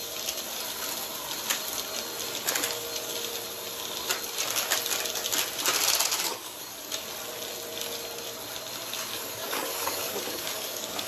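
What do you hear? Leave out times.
Upright vacuum cleaner running on carpet, its motor a steady whirr with a faint steady tone, broken again and again by short crackling crunches and clicks as bits of debris are sucked up through the floor head.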